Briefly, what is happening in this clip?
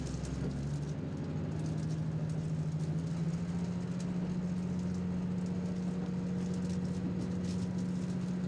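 Diesel train running, heard from inside the carriage: a steady rumbling drone with a few light clicks.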